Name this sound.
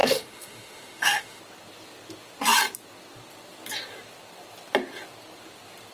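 knocks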